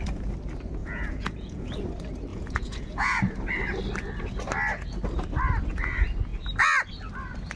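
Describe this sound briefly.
A flock of house crows cawing, many short calls one after another and sometimes overlapping.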